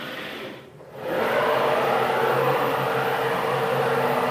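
Avid Benchtop Pro CNC's ClearPath servo-driven axes making a rapid move. First the Z axis raises with a quieter whir, then after a brief pause X and Y traverse together at maximum rapid speed with a loud, steady mechanical whir and whine from the motors and spinning screws. The whir cuts off near the end as the gantry reaches its target.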